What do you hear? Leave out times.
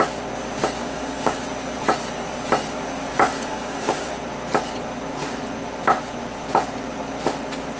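Kitchen knife slicing horse mackerel fillet into small pieces on a wooden cutting board.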